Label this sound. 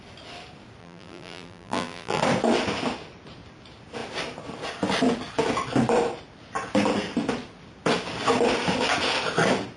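cardboard box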